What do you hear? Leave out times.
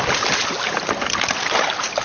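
Choppy sea water splashing against a fishing kayak's hull in strong wind, with scattered sharp clicks and knocks.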